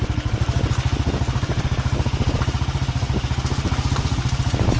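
Motorcycle engine running steadily with a fast, even pulsing beat, heard from on board the moving bike.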